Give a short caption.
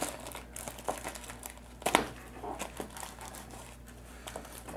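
Thin blue wrapping torn and crumpled by hand off a cardboard box: steady irregular crinkling.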